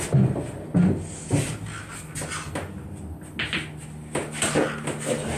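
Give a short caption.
Pool balls being struck with a cue and knocking into each other.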